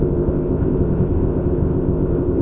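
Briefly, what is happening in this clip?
Interior running noise of a Tobu 634 type resistance-controlled electric train: a steady, loud, low rumble of wheels on rail and running gear.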